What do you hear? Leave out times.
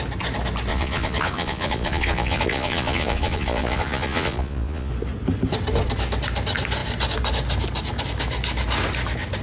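A celery stalk rubbed on a handheld plastic grater in rapid back-and-forth strokes, giving a steady scratchy rasp.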